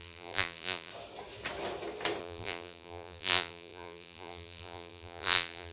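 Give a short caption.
Small children's scissors snipping through a sheet of paper.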